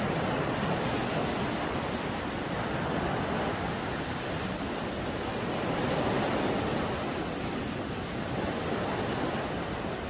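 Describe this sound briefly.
Rough sea: waves breaking against a ship's side and washing over its deck, with wind.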